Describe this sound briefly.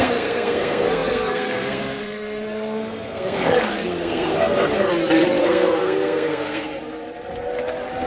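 Formula 1 cars' turbocharged V6 hybrid engines running at racing speed, their pitch rising with the revs and sweeping down as cars pass, several times over.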